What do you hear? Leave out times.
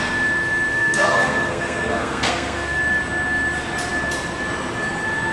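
Driverless electric forklift AGVs moving loaded pallets of plastic crates: a steady high tone runs under scattered knocks and clatter.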